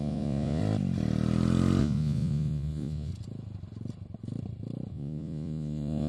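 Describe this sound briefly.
Single-cylinder four-stroke engine of a modified TVS Apache RTR 160 dirt bike with an aftermarket silencer, revving up and down through the gears as it is ridden.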